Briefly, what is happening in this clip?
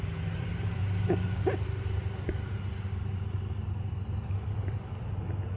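Motorcycle engine idling steadily, a low-pitched running hum.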